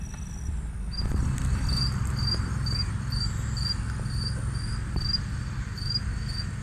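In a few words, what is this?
insects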